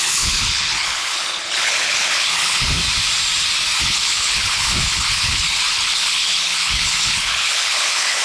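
Electric angle grinder running and grinding down the steel end of a RIDGID drain-cleaning cable, taking off the protruding part so the coupling fits. It starts abruptly, dips briefly about one and a half seconds in and runs down near the end, with a few low knocks along the way.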